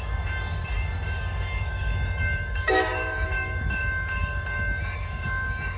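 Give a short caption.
Diesel locomotive of a CSX welded rail train rumbling steadily as it crawls through a grade crossing.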